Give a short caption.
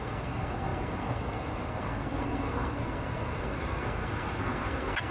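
Steady low rumble of stopped diesel trains idling.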